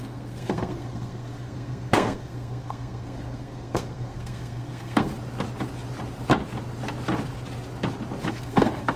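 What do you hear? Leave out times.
Pizza-kitchen food-prep sounds.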